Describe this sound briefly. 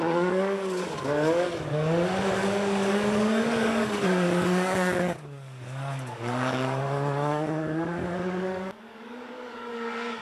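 Ford Fiesta rally cars driven hard on a gravel stage, one after another. Each engine revs up through the gears, the pitch climbing and falling again and again with each gear change and lift off the throttle.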